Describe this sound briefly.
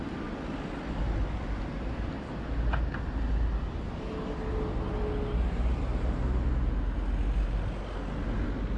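A motor vehicle's engine rumbling past close by in street traffic.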